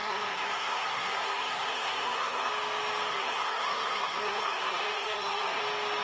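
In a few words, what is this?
CNC router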